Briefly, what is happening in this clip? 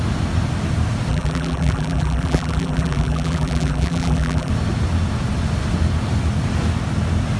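Boat engine running steadily, a low drone, with wind buffeting the microphone.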